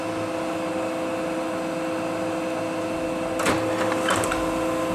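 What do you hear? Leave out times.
HP Laser MFP 135wr laser printer printing a page sent from a phone.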